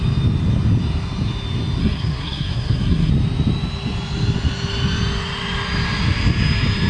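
Twin Williams FJ44 turbofan engines of a Cessna Citation CJ2+ business jet running as it taxis and turns onto the runway: a steady high whine over a low rumble. The whine climbs in pitch and grows louder over the last few seconds as the jet swings round to face head-on.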